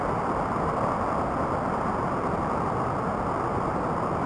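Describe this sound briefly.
Whitewater rapids of a boulder-strewn brook, a steady loud rush of water pouring over and around rocks. The brook is running high.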